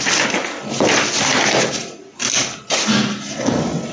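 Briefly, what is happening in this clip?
Handling noise at a desk: soft rustling with a few short, sharp clicks as a pen is brought to the paper to write.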